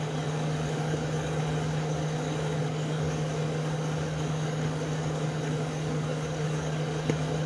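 Steady low machine hum with a constant hiss, unchanging throughout, and one small click near the end.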